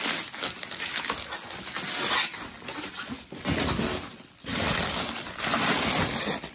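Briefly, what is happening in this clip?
Packing material being unwrapped and handled: crinkling and rustling in irregular bursts with short pauses.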